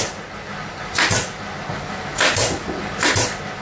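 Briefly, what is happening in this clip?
Pneumatic brad nailer firing F20/F30 brad nails into plywood cabinet panels.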